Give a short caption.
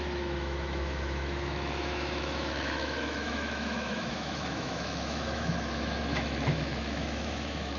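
Mini excavator's diesel engine running steadily, with a few sharp knocks standing out above it.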